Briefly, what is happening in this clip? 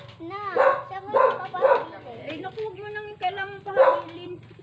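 A dog barking over and over in short, repeated barks.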